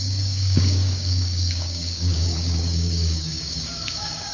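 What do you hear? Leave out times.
Steady high-pitched chorus of singing insects such as crickets over a low steady hum.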